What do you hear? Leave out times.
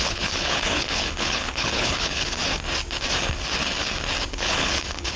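Blaze of Glory indoor firework burning.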